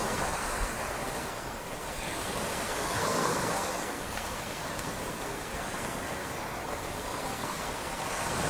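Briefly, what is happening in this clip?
Small waves washing onto a gravelly shore.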